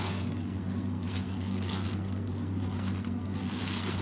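Soft, irregular rustling and handling of a small nylon handbag over a steady low hum.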